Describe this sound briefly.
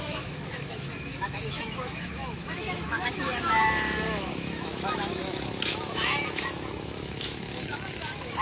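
Several people talking at once at an outdoor street market, over a steady low rumble of traffic and motorcycle engines.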